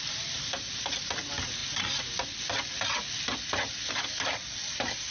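Metal spatula scraping and clacking against a flat griddle as noodles, bean sprouts and chives are stir-fried, over a steady sizzle. The strikes start about half a second in and come quickly and irregularly, about three a second, stopping near the end.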